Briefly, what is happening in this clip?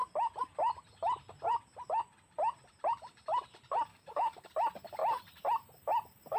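White-breasted waterhen (ruak-ruak) call.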